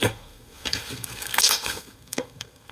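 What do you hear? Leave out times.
Thick slime softened with vegetable glycerin being kneaded and pressed by hand: faint sticky crackles and small clicks.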